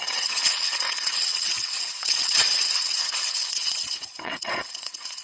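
Waterfall water splashing close to the microphone: a loud, dense hiss of spray with irregular crackling and popping, with a few sharper pops about four and a half seconds in and near the end.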